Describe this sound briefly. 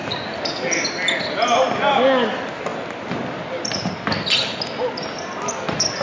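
Basketball bouncing on a hardwood gym floor, a run of sharp thumps.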